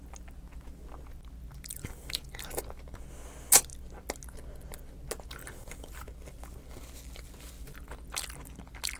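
A person chewing and biting into fried food, with wet mouth sounds and a run of small crunches. One sharp crunch stands out just before three and a half seconds in.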